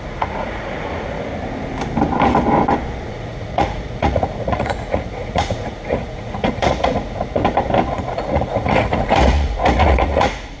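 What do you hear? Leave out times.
Sharp metallic clinks and knocks as a steel sleeve is worked into the bore of a milling-machine casting and metal parts are handled on a steel plate table.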